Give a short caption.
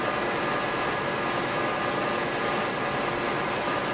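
Timesaver 37-inch single-head wide belt sander running with nothing on its conveyor bed: a loud, steady machine drone with a high, even whine on top.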